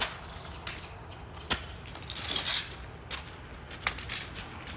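Lengths of PVC pipe being laid out on the ground: scattered light knocks and clatter, with a crunching scrape about halfway through, over a steady low rumble.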